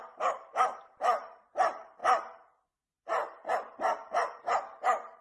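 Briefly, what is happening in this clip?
White cockatoo mimicking a dog's barking.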